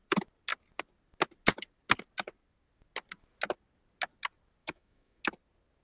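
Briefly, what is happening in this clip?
Typing on a computer keyboard.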